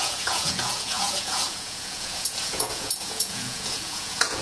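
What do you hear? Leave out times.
A spoon stirring and scraping thick saag around an iron kadhai, in irregular strokes and clicks, over a steady sizzle of frying.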